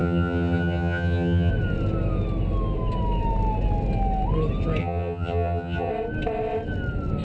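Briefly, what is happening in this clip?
Emergency vehicle siren wailing, slowly rising and falling in pitch, over the engine and road rumble of the responding vehicle.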